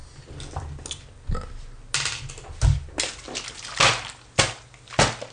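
A juice bottle knocked repeatedly against a person's head: a dull thump, then a run of four sharp knocks, close to two a second, in the second half.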